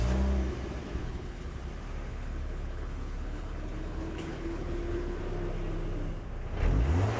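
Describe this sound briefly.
2010 Mazda MX-5's 2.0-litre four-cylinder engine idling and being revved in a few short blips, first heard at the engine bay.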